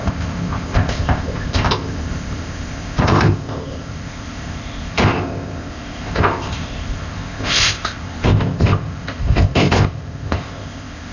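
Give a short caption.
Scattered clanks and knocks of sheet-metal parts being handled as an air-conditioner condenser fan blade and grille are fitted to a new fan motor.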